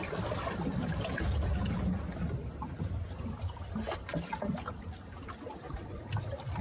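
Water trickling and dribbling over a low rumble, with a few small, sharp wet clicks about four seconds in and again near the end.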